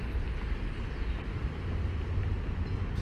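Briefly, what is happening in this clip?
City street noise: a steady low rumble of traffic.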